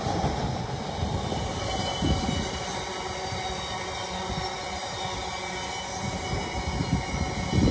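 GB Railfreight Class 60 diesel freight locomotive passing close by, followed by its train of hopper wagons rumbling over the rails, with heavy low thumps from the wheels; the loudest thump comes a little before the end.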